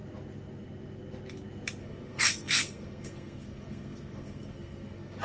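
Small steel parts (washers, a ball bearing and a nut on a threaded rod) clicking and clinking as they are handled. There are a few light clicks, the two loudest close together about two and a half seconds in, and one faint click near the end.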